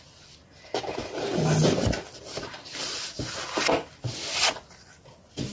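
Sheets of patterned paper and card rustling and sliding as they are handled on a craft mat, with a plastic bag crinkling. A sharp knock about four seconds in, as something is set down on the table.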